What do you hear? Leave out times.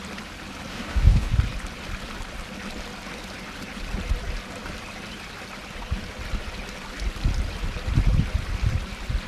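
Small rock waterfall splashing steadily into a pond, with a few low rumbles coming and going.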